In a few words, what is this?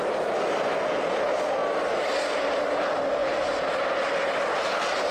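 race car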